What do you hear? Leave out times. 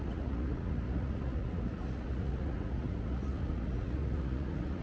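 Steady outdoor ambience of a busy seaside pier and city: a continuous low wash of noise with faint indistinct voices in it.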